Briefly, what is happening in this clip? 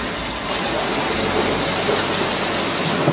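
Tap water running steadily from a spray faucet and splashing into a stainless steel sink as hands rub and rinse pieces under the stream, with a few light clicks of handling.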